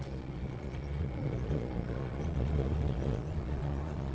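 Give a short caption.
Steady low rumble inside a moving aerial cable-car gondola cabin as it rides along the rope, with a few faint ticks.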